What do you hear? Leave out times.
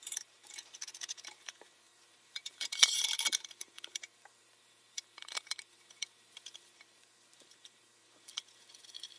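Small metallic clicks and scrapes as a steel rod is fitted through the cast metal base of a banker's desk lamp and a nut is threaded on underneath.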